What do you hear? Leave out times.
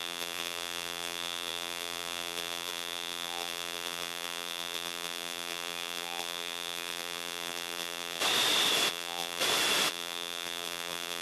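A steady, high-pitched insect drone at night.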